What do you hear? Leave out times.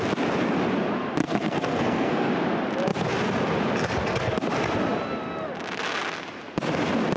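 Fireworks display: a dense, continuous barrage of shell bursts and crackle, loud throughout, with a few brief lulls.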